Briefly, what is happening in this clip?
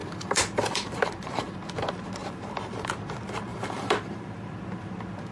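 Clear plastic blister tray crackling and clicking as it is handled and an action figure is worked out of it: a few scattered crackles.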